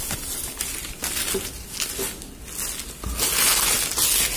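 Rustling and crinkling of a new shirt's packing material and cotton fabric as the folded shirt is opened out. It comes in a series of short rustles, louder in the last second and a half.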